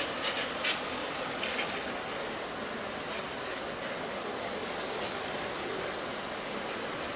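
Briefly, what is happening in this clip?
Remote-controlled LEGO trains running on plastic LEGO track: a steady whirring of small electric motors and rolling wheels.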